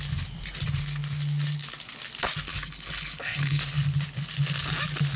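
Plastic bubble mailer crinkling and rustling as it is handled, slit open with a utility knife and pulled apart by hand. Two sharp knocks, about two and a half seconds in and near the end.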